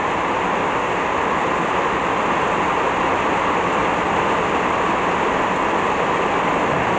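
Heavy tropical rain pouring onto a corrugated metal roof, a steady, even noise.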